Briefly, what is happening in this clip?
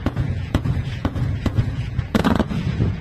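Daylight aerial fireworks bursting overhead in a rapid, irregular string of sharp bangs over a steady low rumble.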